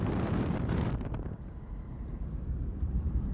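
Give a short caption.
Car driving along a highway, heard from inside the cabin: a steady low rumble of engine and road noise.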